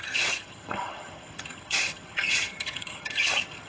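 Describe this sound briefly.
Aerosol can of Rust-Oleum aluminum spray paint hissing in many short, irregular spurts.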